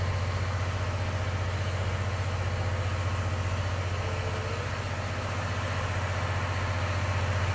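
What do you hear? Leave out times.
Steady low mechanical hum of the SL Paleo Express train, heard from inside a passenger coach, with an even rumble over it.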